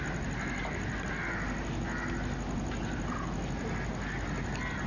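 Birds calling repeatedly in short calls, over a steady low background rumble and a faint steady high tone.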